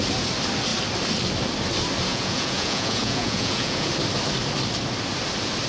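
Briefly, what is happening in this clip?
Ground fireworks: rows of spinning fireworks wheels on tall poles burning together with a loud, steady hissing rush of sparks and a fine crackle.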